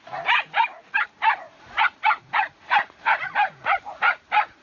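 Small dog barking over and over in short, high-pitched yaps, about three a second, in an even run.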